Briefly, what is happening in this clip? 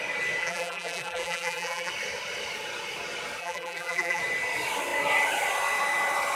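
A blow dryer running steadily, a rush of air with a high whine, as it dries a wet dog's coat.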